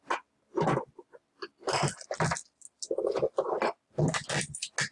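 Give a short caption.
Galileoscope kit parts, small plastic bags and a cardboard box being handled as the kit is packed away: irregular crinkling rustles and light plastic clicks and knocks in short bursts with brief pauses between.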